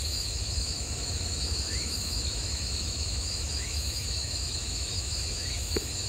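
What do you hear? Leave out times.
Steady chorus of insects, continuous and high-pitched, over a constant low rumble.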